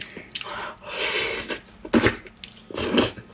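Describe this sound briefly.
Close-up wet eating sounds of braised pork in sticky sauce: chewing, lip-smacking and sucking sauce off gloved fingers.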